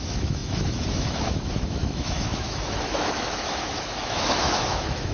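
Wind buffeting an action camera's microphone while snowboarding downhill, with a snowboard hissing and scraping over the snow; the hiss grows brighter about four seconds in.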